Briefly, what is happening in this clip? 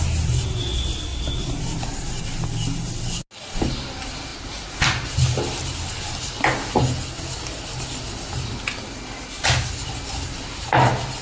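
A wooden rolling pin rolling out a stuffed radish paratha on a round wooden board: a low rubbing as it rolls.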